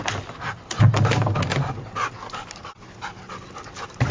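A yellow Labrador retriever panting close by, in repeated breaths, with a few short knocks and rustles mixed in.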